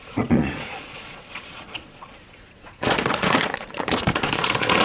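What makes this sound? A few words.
chip bag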